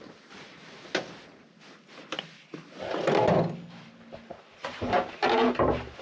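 Drawer of a steel tool chest being opened and rummaged in, metal tools clattering as a pair of mole grips is taken out. A sharp click about a second in, the loudest clatter around the middle, and more clattering near the end.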